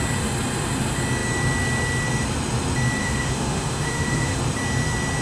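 Multimeter continuity beeper sounding a steady high tone in broken stretches as the probe makes and loses contact on a capacitor. The beep is the near-zero reading of a short circuit that is still on the rail. It plays over a steady low hum and hiss.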